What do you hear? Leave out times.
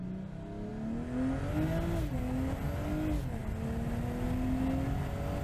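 BMW M240i's 3.0 L turbocharged inline-six engine and exhaust while driving.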